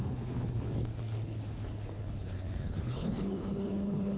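Electric motor and propeller of an OMP Bighorn RC airplane running in flight as a steady hum over rushing wind on the onboard camera. About three seconds in the pitch rises quickly and holds higher as the throttle is advanced for a climb.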